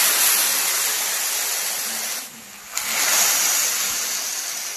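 Cold sugar syrup ladled onto hot-from-the-oven baklava, sizzling and hissing as it soaks into the pastry. The hiss drops away briefly a little under two and a half seconds in, then starts again sharply with the next pour and slowly fades.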